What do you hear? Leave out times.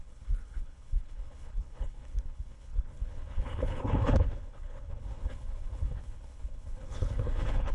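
Low rumbling thumps and rustling against a chest-mounted camera's microphone, the noise of body movement and wind on the mic.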